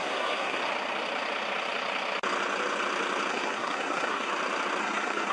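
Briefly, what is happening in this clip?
Steady engine noise of parked emergency vehicles idling in the street.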